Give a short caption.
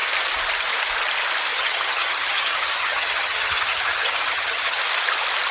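Stream water running and splashing steadily over a small cascade into a pool.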